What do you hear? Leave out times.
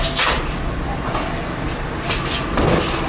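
Laundry being hung on an overhead drying rail.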